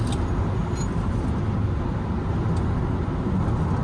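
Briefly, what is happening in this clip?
Steady in-cabin road noise of a 2023 Mitsubishi Xpander cruising on a highway.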